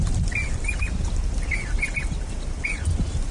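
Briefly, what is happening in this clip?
A small bird chirping repeatedly, faint.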